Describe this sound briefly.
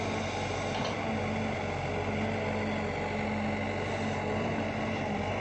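Sumitomo S265 hydraulic excavator's diesel engine running steadily under working load as it digs and moves soil, with a few short knocks from the machine.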